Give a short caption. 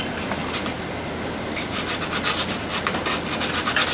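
Light hand-tool rubbing and scraping on a small metal jewellery piece.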